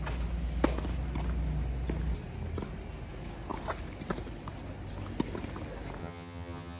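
Tennis ball struck by rackets and bouncing on a hard court during a doubles point: a handful of sharp pops, the loudest about half a second in, with a serve struck about three and a half seconds in. A low rumble underneath stops about two seconds in.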